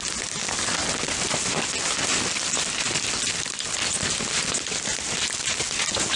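Knives cutting and scraping the singed, charred hide of animal heads: a dense, irregular crackling with many sharp clicks over a steady hiss.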